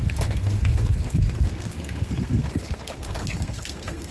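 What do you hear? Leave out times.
Rain falling.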